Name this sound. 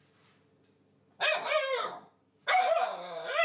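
dog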